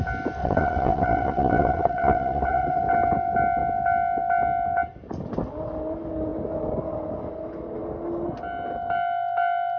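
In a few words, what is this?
train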